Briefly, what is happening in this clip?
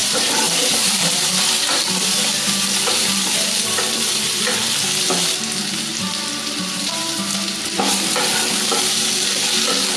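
Potato pieces sizzling as they fry in hot oil in a nonstick pan, being stirred and turned with a wooden spatula. A few sharp knocks of utensil on pan break through the sizzle.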